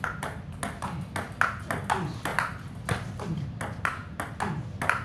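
Table tennis rally: the celluloid-type ball clicks sharply off bats and bounces on the table at about three hits a second. The bats are faced with long-pips and medium-pips rubber.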